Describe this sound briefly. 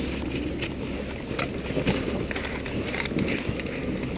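Wind rumbling on the camera's microphone.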